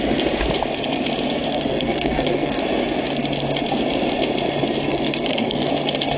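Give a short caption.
Steady, muffled underwater noise heard through a GoPro's waterproof housing, with a low steady hum that swells and fades.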